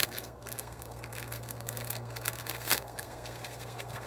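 Crinkling and tearing of a small wrapper being torn open by hand: an uneven run of dry crackles, sharpest near the start and again about three seconds in.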